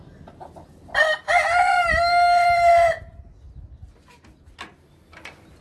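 A rooster crowing once, about two seconds long: a short opening note, then a long held note that dips slightly in pitch midway.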